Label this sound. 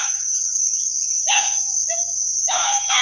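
chicken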